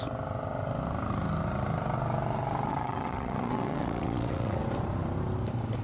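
A motor vehicle's engine running steadily, growing louder about two and a half seconds in and easing off again.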